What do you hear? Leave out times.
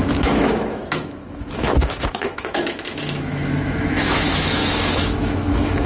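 Metal tools and suspension parts clinking and knocking several times.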